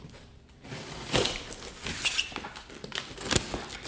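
Cardboard box being cut open with a box cutter: irregular scrapes, slicing and knocks on the cardboard and packing tape, starting about a second in.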